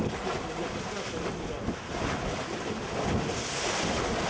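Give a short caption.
Sewage gushing and churning into a flooded sinkhole from a burst sewer collector, a steady loud rush of water.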